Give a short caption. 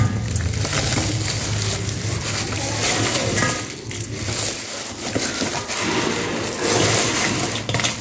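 Plastic-gloved hands lifting crisp fried salt chicken pieces out of a steel bowl onto a plate: crinkling of the plastic gloves, rustling of the salt-crusted pieces, and light clinks of bowl and plate.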